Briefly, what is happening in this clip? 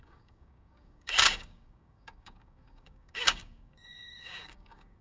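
Ryobi cordless impact wrench run in several short bursts, turning the nut on a long bolt that draws a new pivot bushing into the axle. The motor winds down after each burst. Two sharp metallic knocks.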